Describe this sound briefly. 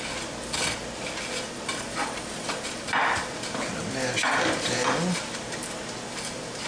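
Sharp clinks and knocks of a glass baking dish as breaded eggplant slices are pressed into the crumbs by hand: a few spaced knocks.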